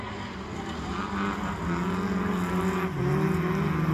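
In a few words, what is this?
race car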